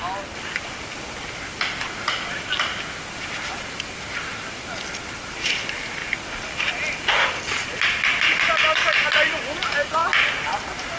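Paintball marker firing: a few single pops, then about a second and a half in a fast even string of roughly eight shots a second.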